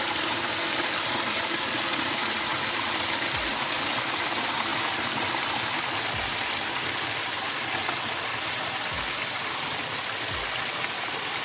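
Water rushing and splashing over boulders in a small waterfall, a steady, even rush that starts and stops abruptly.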